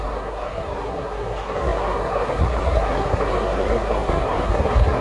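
Spice masala of onion, tomato puree, ginger-garlic paste and ground spices frying in mustard oil in a pan with a steady sizzle. It gets a little louder from about two seconds in, with irregular low knocks as it is stirred.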